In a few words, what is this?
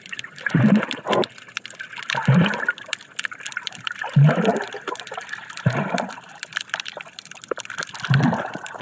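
water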